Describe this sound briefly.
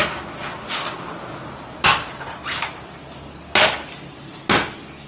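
Machete chopping the husk off a coconut on a concrete floor.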